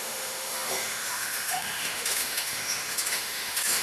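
Cordless electric pet clipper running steadily as it shaves matted fur from between a dog's paw pads. There is a brief knock near the end.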